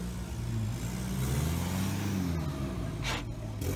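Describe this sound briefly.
Extreme-trial 4x4 buggy's engine revving up and down hard, again and again, as it claws over rough ground.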